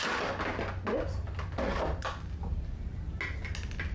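Clear plastic packaging crinkling and crackling in several short spells as a small vinyl figure is worked out of it by hand.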